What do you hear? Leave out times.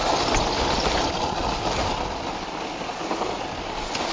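Riding noise from a Sur-Ron electric dirt bike: a steady rush of wind and tyre noise that swells and eases slightly.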